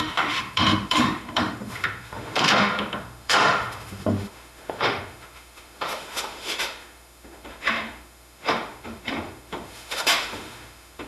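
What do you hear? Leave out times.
Irregular knocks and clatter of a pine board fitted with a steel bar and carriage bolts as it is handled and fitted against the table saw's rear edge, in clusters of sharp hits with short pauses between.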